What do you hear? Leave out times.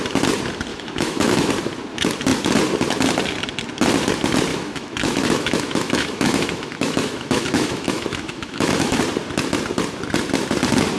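Aerial fireworks going off in a dense barrage.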